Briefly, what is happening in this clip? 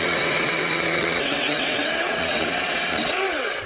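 DeWalt cordless battery chainsaw running with a steady motor whine.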